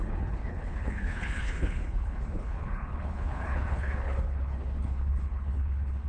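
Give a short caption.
Crate 350 cubic-inch small-block V8 of a 1957 Chevrolet Bel Air convertible rumbling steadily through its dual exhaust at cruising speed, with road and wind noise.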